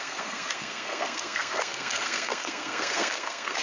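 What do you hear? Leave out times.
Flowing stream water running steadily, with scattered brief splashes and knocks through it.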